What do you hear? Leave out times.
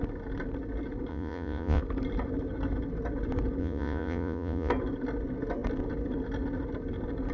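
Irregular clacks and bumps from a bicycle ride, picked up through a sealed waterproof camera case.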